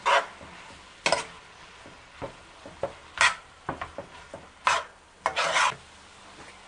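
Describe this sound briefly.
Shredded chicken, onions and bell peppers sizzling gently in a frying pan, with a utensil scraping and knocking against the pan as the mixture is stirred.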